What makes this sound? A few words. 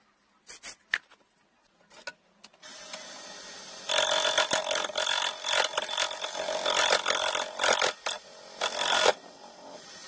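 wood lathe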